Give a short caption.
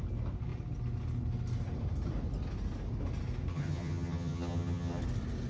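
A sectional garage door rising on its tracks, driven by an overhead electric garage door opener. The motor and rollers make a steady low rumble, with a few clicks and clunks along the way.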